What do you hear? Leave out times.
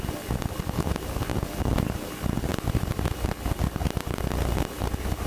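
Cabin noise in a Piper Cherokee in flight: the steady low rumble of the engine and propeller, with frequent irregular crackling pops over it.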